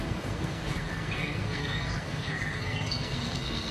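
Small birds chirping in short phrases of quick, gliding notes, over a steady low background rumble.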